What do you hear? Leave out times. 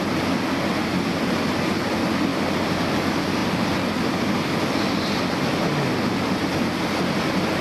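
Small motorboat under way: a steady engine drone under water rushing along the hull, with wind on the microphone.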